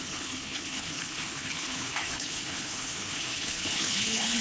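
Yoghurt-marinated chicken pieces sizzling as they drop into hot oil with fried onions and garlic paste in a frying pan over a high flame, stirred with a spatula. A couple of sharp clicks come about two seconds in, and the sizzling grows louder near the end.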